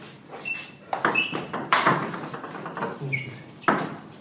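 Table tennis ball clicking off paddles and the table during a rally: a string of sharp knocks, some with a short high ping, the loudest a little after one second, near two seconds and near four seconds.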